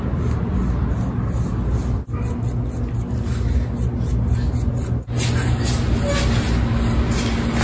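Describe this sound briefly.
Aerosol rust-neutralizer can spraying onto rusty cast-iron parts.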